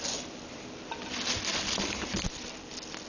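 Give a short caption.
Ragdoll kitten scampering and pouncing on a quilted fabric cover, its paws scrabbling and rustling.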